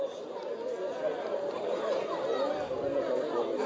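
Many voices talking and calling at once in the background of a football ground, a general chatter that grows slightly louder.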